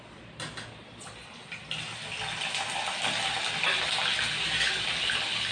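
Vegetable pieces dropped into hot oil in a steel pan about one and a half seconds in, after a soft knock or two, setting off a loud deep-frying sizzle that swells over the next couple of seconds and keeps going.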